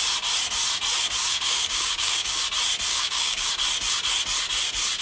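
Sanding block rubbed rapidly back and forth over the edge of a thick paper spine liner, about five scraping strokes a second, bevelling the edge.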